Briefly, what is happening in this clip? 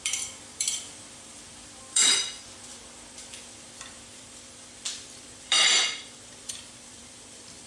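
Metal fork and tongs clinking and knocking against a ceramic plate as food is set down on it: a couple of light clinks.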